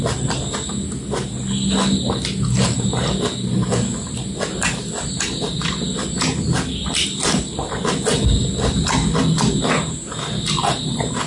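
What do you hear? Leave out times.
Close-miked chewing and biting of raw tomato and cucumber slices eaten by hand, with many short irregular mouth clicks and smacks. A faint steady high tone sits underneath.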